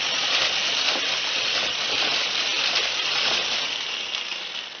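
Electric hand blender with a balloon-whisk attachment whipping fresh cream in a plastic bowl: a steady whirring motor with the whisk churning through the cream. The whirr fades out near the end as the beater is switched off, the cream whipped.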